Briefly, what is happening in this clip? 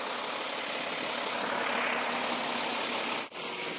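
Heavy truck engine running steadily.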